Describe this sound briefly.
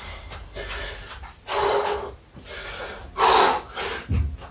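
A man breathing hard between burpee reps, with several loud gasping breaths.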